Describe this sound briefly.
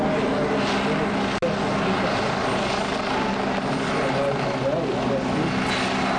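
Westland Wasp HAS1 helicopter, with its Rolls-Royce Nimbus turboshaft, flying past.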